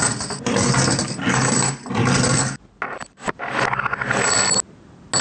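Silver coins clinking and rattling together in several quick runs, with a few sharp single clicks about three seconds in and a high metallic ring in the later runs.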